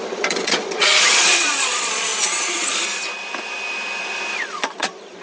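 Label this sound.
power saw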